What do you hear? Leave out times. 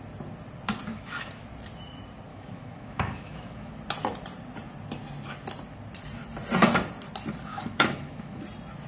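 Scattered light clicks and clinks of small hard objects being handled on a workbench, over a steady low hum.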